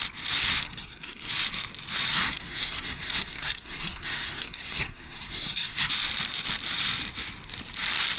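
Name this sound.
kayak paddle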